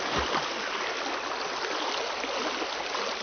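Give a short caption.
Running river water at the bank, a steady rushing noise that swells and eases slightly a few times.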